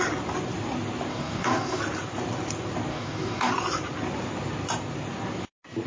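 Metal ladle clinking and scraping against an aluminium pan while stirring food, four sharp clinks a second or two apart.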